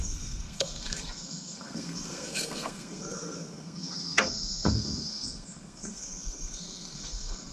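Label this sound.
ambience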